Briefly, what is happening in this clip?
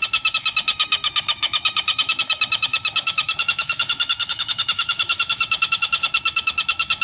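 Oriental dollarbird giving its long, unbroken cackling call, a rapid rattling trill whose pitch wavers slowly.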